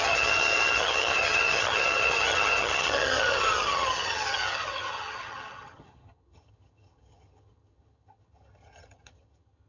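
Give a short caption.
Fein KBM 50 Auto magnetic drill cutting a hole through steel plate with a 30 mm carbide-tipped annular cutter. The motor whines up to speed and holds a steady high tone while cutting.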